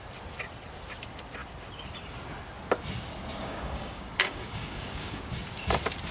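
Sharp metallic clicks of a small socket, extension and ratchet being handled and fitted together: single clicks about three and four and a half seconds in, then a quick cluster of clicks near the end.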